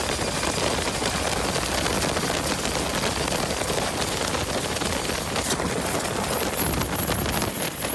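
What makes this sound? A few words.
boat engine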